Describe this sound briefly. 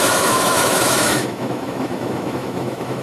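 Vaping on a sub-ohm Fishbone rebuildable dripping atomizer through a glass drip tip.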